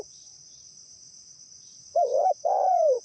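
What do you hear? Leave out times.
Spotted dove (tekukur) cooing.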